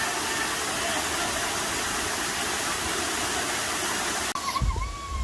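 Waterfall pouring into a rocky pool: a loud, steady rush of falling water. Near the end the sound cuts to a quieter rush of water with uneven low rumbling buffets on the microphone and a brief falling tone.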